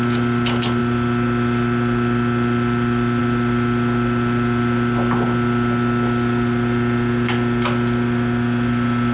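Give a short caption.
Steady electrical mains hum, with scattered light metallic clicks and taps as a 5C collet chuck is handled and wiped on a lathe's D1-8 cam-lock spindle nose.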